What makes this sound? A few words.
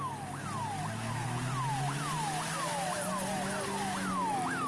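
siren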